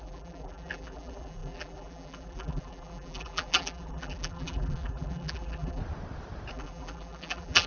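Hand wrench turning the mounting screws on a yard light fixture's bracket: irregular sharp metallic clicks, some in quick clusters.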